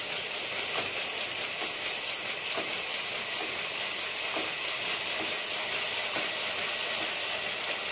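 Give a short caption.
Circular sock-knitting machine running at speed.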